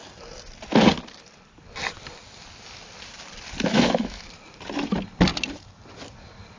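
Wood-chip and dry-leaf mulch crunching as it is dug from a pile with a long-handled tool and tossed into a plastic garden cart, in about four separate scoops; the loudest comes about half a second in.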